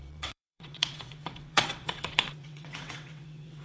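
Computer keyboard being typed on: irregular, scattered key clicks, after a brief cut to silence about half a second in.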